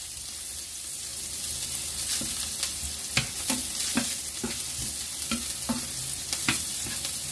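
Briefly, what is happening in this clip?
Chopped garlic and onion sizzling in hot oil in a nonstick frying pan while they are sautéed, with a wooden spatula scraping and knocking against the pan in irregular strokes as it stirs.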